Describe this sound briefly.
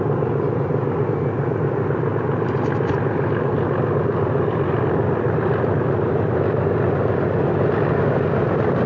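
Class 37 diesel locomotives' English Electric V12 engines working hard as they approach, thrashing under power.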